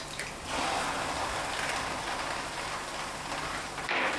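Egg poured onto the batter in a hot oiled electric pancake pan, sizzling steadily after a few faint clicks of the shell coming apart. A single sharp knock near the end as the emptied shell is put down by a small ceramic bowl.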